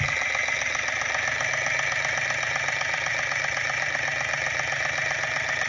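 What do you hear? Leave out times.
Georges Carette model 2317 vertical toy steam engine running on steam.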